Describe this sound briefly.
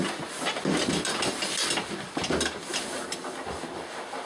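Handling noises: scattered clicks and cloth rustling as a person fiddles with swim goggles and shifts about.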